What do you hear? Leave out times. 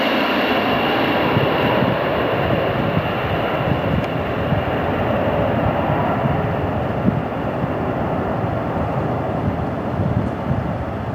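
Boeing 747 jet engines on final approach, passing low overhead.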